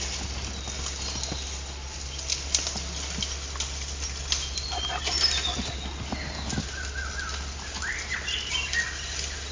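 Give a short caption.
Forest birds calling with short chirps and brief whistled glides scattered throughout, over a steady low hum.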